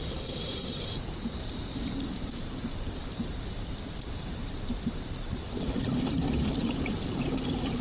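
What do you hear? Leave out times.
A scuba diver breathing through a regulator underwater.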